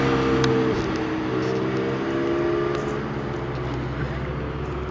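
Porsche 718 Cayman GT4's flat-six engine driving away and fading into the distance, its pitch easing slightly downward.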